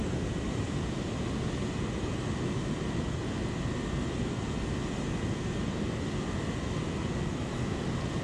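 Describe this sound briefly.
Water rushing over a low-head dam spillway: a steady, loud, deep rushing noise with no breaks.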